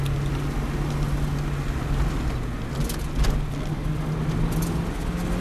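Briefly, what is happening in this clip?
Car engine and tyre noise heard from inside the cabin while driving, the engine note rising and falling a little with speed.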